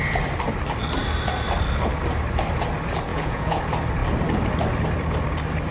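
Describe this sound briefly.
Street traffic sound, a steady low rumble of motor traffic with scattered clops and knocks like horses' hooves on pavement.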